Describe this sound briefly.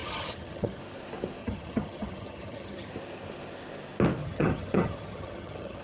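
Wooden spoon stirring a simmering tomato, onion and pepper sauce in a frying pan.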